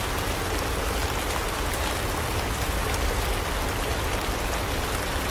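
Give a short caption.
Steady rain, a dense even hiss of many small drops hitting a surface.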